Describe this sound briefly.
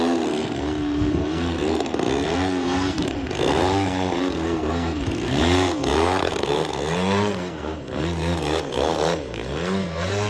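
Radio-controlled aerobatic model airplane flying 3D manoeuvres, its motor and propeller rising and falling in pitch again and again.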